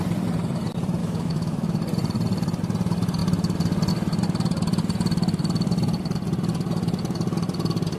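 Inboard engine of a wooden fishing boat running steadily as the boat motors past, with a fast, even rhythm.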